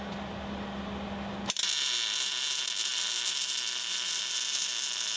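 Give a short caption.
MIG welder arc crackling as tabs are welded onto a steel rear axle housing.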